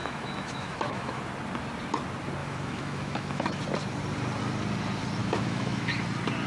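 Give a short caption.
Tennis rally on a hard court.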